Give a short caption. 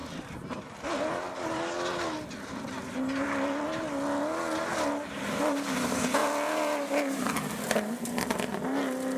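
Cross-country rally car engine revving hard on a gravel stage. Its pitch climbs and drops back again and again as it changes gear.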